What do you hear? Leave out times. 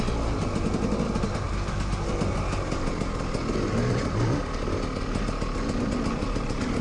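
KTM 300 two-stroke enduro dirt bike engine under way on a trail, revving up and down with the throttle.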